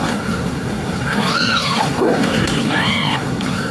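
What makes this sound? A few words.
kitten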